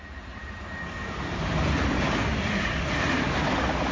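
Electric passenger train passing through the station at speed, its rushing noise building as it approaches and staying loud as the coaches sweep past from about two seconds in. A thin high whine sounds at the start and fades about a second in.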